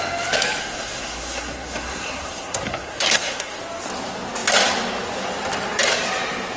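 Old wooden door creaking, falling in pitch, then a handful of sharp knocks and clacks at irregular gaps. The loudest is a quick double knock about three seconds in. A low hum stops about two and a half seconds in.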